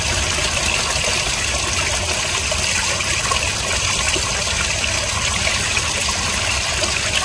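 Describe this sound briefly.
A small garden-pond waterfall splashing and trickling steadily into a koi pond.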